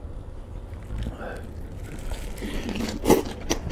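Close-miked eating of fresh napa cabbage kimchi with rice: quiet at first, then wet chewing and crunching with a few sharp mouth clicks in the second half.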